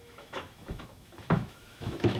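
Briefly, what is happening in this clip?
Wooden closet doors and drawers opening and closing, with irregular knocks, clunks and rustling as someone rummages through a closet.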